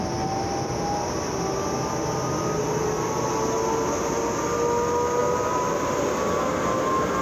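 NEUERO GSD 280/270 EL pneumatic grain conveyor's electric-driven blower running loud and steady, with whining tones that slowly climb in pitch as the sound grows a little louder, as it is put under load after its electric drive was repaired.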